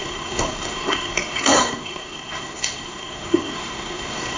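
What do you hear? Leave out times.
A metal fork clinking against a ceramic dinner plate while eating, in a handful of separate sharp clinks.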